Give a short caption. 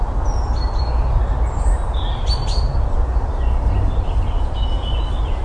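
Outdoor woodland ambience: small birds chirping and calling on and off over a steady low rumble of wind.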